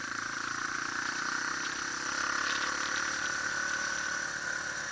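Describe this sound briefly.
Trail motorcycle engine running while riding a rough dirt track, heard onboard.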